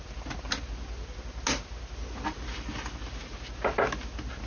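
Popcorn bucket projector's trigger clicking as the image wheel turns to the next picture: a few sharp clicks, the loudest about one and a half seconds in and a quick pair near the end.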